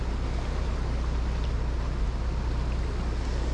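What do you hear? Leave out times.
A fishing boat's engine runs with a steady low drone, under wind buffeting the microphone and sea water washing against the hull.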